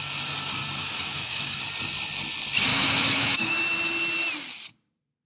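Power drill running with a twist bit, boring a hole into a softwood beam; it gets louder about two and a half seconds in, its pitch steps up a little just after, and it stops suddenly about four and a half seconds in.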